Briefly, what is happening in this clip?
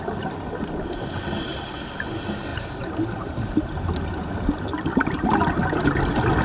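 Underwater sound during a scuba dive: a steady muffled rumble.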